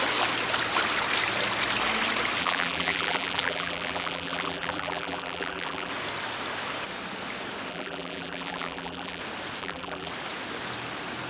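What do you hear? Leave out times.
Shallow stream water running over rocks and stones.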